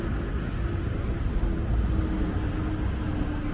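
Road traffic noise on a busy city street: an even wash of passing and idling cars with a steady low hum running under it.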